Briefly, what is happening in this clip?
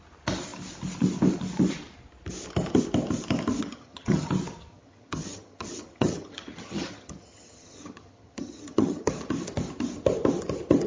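Hand ink roller (brayer) rolled back and forth over an inked relief printing block: runs of quick, repeated rubbing strokes with short pauses between them.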